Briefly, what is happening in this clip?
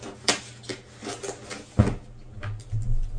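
Sparse, irregular sharp clicks and taps, about eight over the stretch.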